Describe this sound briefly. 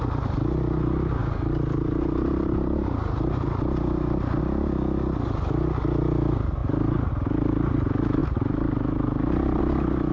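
Dirt bike engine running hard over rough ground.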